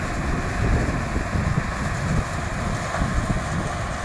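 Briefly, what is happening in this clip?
A tractor-drawn sugarcane harvester at work: the towing tractor's six-cylinder diesel runs steadily under load while the harvester's cutters and blower chop the cane and throw it into the wagon.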